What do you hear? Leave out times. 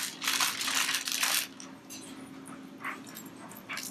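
Raw shrimp being handled and peeled in a ceramic bowl.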